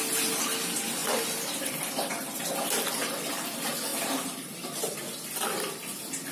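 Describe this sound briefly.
A metal spatula stirs and scrapes cubed vegetables in a metal wok-style pan.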